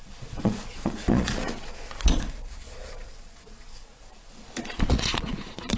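Handling noise from a camera being moved and raised: a handful of dull knocks and rubs, the loudest a little over half a second in, with a cluster of them near the end, over a faint low hum.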